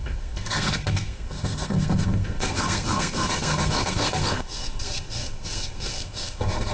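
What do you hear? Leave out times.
Charcoal scratching and rubbing across medium-surface drawing paper in quick repeated strokes.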